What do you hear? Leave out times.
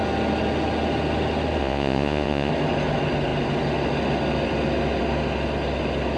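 Diesel engine of an M35 'Deuce and a Half' 2½-ton military truck running steadily at road speed, its note jumping to a new pitch a few times.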